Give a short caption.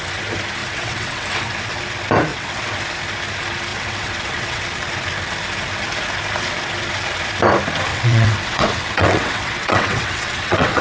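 Vegetables sizzling steadily in a frying pan.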